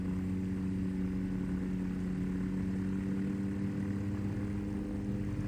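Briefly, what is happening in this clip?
Rotax 582 two-stroke twin engine and two-blade Warp Drive propeller of a 1987 Spectrum Beaver RX 550 ultralight running at taxi power, holding a steady, even pitch.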